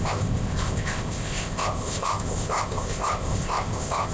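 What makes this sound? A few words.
scissors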